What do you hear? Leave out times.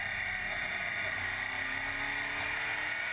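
A race car's engine heard from inside the cockpit, running hard around the track.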